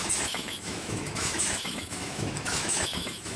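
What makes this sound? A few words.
welding machine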